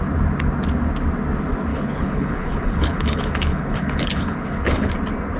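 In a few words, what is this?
blue jay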